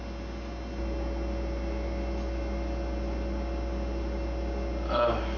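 Steady low electrical mains hum under quiet room tone, stepping up slightly about half a second in; a short vocal sound from a man about four and a half seconds in.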